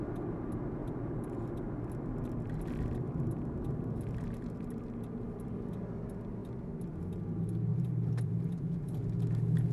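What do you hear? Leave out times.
Car engine and road noise heard from inside the cabin while driving.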